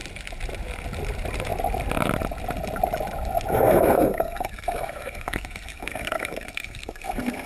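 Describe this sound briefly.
Underwater sound heard by a camera below the surface: steady water noise with gurgling and faint crackle.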